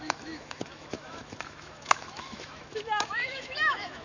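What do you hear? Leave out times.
Women's field hockey players shouting calls to each other, with sharp clacks of hockey sticks striking the ball.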